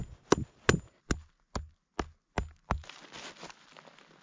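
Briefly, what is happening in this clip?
A stake being hammered into stony ground to peg down a tarp corner.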